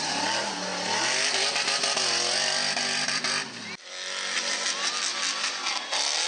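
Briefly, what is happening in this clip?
Off-road trucks' engines revving hard, the pitch rising and falling with the throttle.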